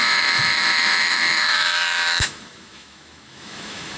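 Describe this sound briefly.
Electric hair clipper (M-PRO) running with a steady buzzing hum as it is pushed up through short hair to blend a fade, its level swelling slightly with each pass.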